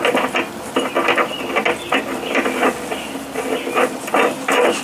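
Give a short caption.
Ratchet wrench clicking in short, uneven runs as the socket is turned on the blade-spindle nut of a mower deck.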